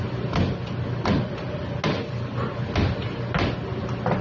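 Wooden rolling pin working pizza dough on a metal sheet tray: a sharp knock or thud with each stroke, about one every 0.7 seconds, over a steady low hum.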